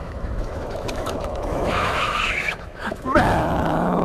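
Wind buffeting the camera microphone and tyre noise on concrete from an upgraded Kayo EA110 electric quad ridden in a wheelie. There is a steady low rumble throughout, a brighter stretch in the middle, and a short rising sound near the end.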